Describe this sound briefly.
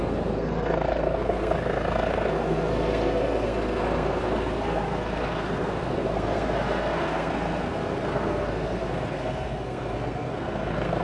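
Helicopter coming in to land close by: a loud, steady rotor and engine noise.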